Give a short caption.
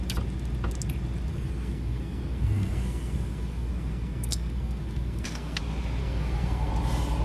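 A loud, steady low mechanical rumble like a running engine.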